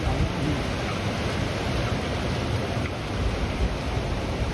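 Hurricane wind and rain: a loud, steady rush through the trees, with gusts buffeting the microphone in a rough low rumble.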